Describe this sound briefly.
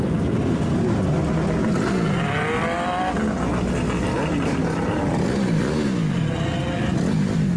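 Kawasaki 500SS Mach III's air-cooled two-stroke triple running on straight pipes.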